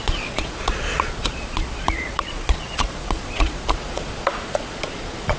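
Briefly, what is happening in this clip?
Wooden pestle pounding in a wooden mortar.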